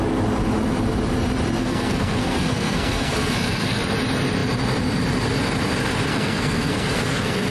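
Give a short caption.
EU07 electric locomotive passing close by with its coaches.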